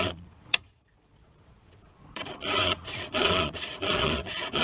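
Round file rasping across a chainsaw chain's teeth. One stroke, then a sharp click, then a pause of over a second. From about halfway in, steady strokes follow at about two a second.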